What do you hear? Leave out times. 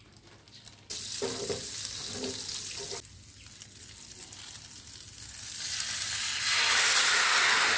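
Kitchen sounds: scattered knocks and clatter of utensils.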